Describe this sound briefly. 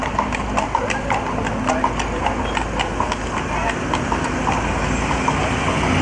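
Horse's hooves clip-clopping steadily on a paved road as it pulls a cart with spoked wheels, over a low steady rumble.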